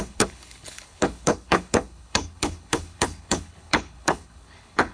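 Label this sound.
hammer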